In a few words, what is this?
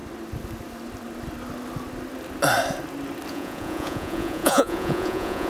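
breathing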